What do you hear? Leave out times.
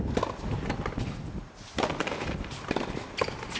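Frontenis rally: the small rubber ball struck by rackets and slapping off the front wall and concrete floor in quick, irregular knocks, with shoes scuffing on the court.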